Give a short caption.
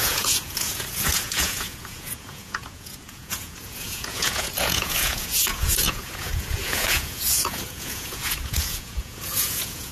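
Small digging shovel chopping and scraping into soil and grass roots in a dug hole: an irregular series of short crunching scrapes and clicks.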